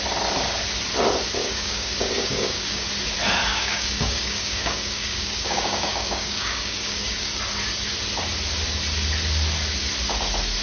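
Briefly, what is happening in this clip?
Chicken frying in oil in a skillet, a steady sizzle.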